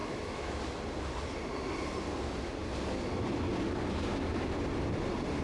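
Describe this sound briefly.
Type 25Z passenger coaches of a through train rolling past a station platform, their wheels running on the rails in a steady, loud rumble.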